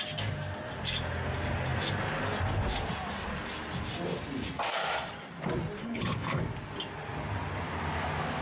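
Rusty steel exhaust muffler being worked into place on the mower's engine: scattered clicks and rubbing, with a loud metal scrape about four and a half seconds in and two shorter ones soon after.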